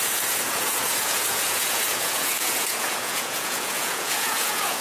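Black plastic trash bag crinkling and rustling as hands pull it open and peel it back, with irregular sharp crackles.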